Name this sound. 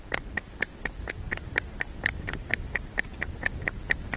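horse hooves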